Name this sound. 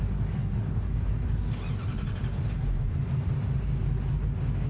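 pickup truck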